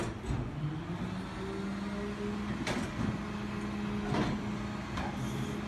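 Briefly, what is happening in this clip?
Mack MRU garbage truck's diesel engine idling.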